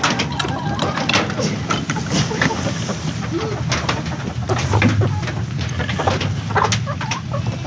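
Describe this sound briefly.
A flock of chickens moving about their run: scattered clucks and short trilled calls over many small clicks and scratches.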